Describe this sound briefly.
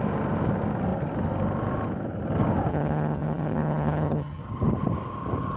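Bajaj Discover motorcycle engine running while riding along a road, heard from the rider's seat.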